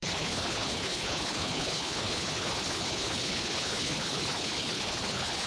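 Loud, steady rush of water falling over a waterfall, an even roar with no breaks, starting abruptly a quarter of a second in.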